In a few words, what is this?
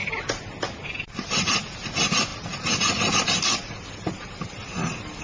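woodworking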